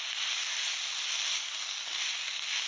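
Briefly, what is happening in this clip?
Vegetables sizzling steadily in hot olive oil in an enamelled pot, stirred with a wooden spoon, with scattered light knocks as the stirring goes on.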